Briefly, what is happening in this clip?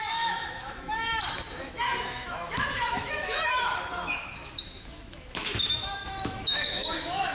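A basketball dribbled and bouncing on a hardwood gym floor, with many players' and spectators' voices and shouts echoing in the hall.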